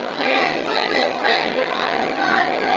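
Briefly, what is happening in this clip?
Crowd chatter: many marchers talking at once as they walk past, overlapping voices with no single speaker standing out.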